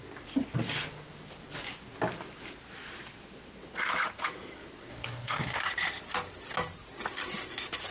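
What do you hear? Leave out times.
Microwave oven humming with a foil bag inside arcing: irregular crackles and sharp snaps.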